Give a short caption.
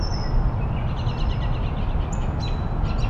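Outdoor ambience.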